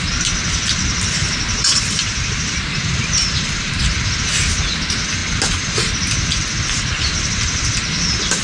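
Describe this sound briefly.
Rural background sound: a steady high chirring like insects over a low rumble, with sharp clicks and taps scattered through.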